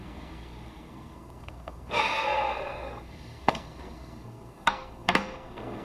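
A person lets out a long, breathy exhale like a sigh. It is followed by three short, sharp taps or clicks spread over the next two seconds.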